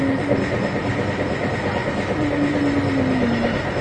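A steady mechanical rumble, with a faint low tone that slides slowly downward from about halfway through.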